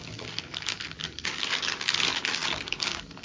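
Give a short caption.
Plastic vacuum packaging crinkling and liquid splashing as meat and broth are squeezed out of the pouch into a pan.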